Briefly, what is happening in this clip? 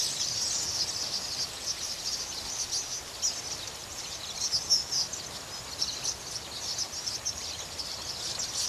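Many small birds chirping over a steady outdoor hiss.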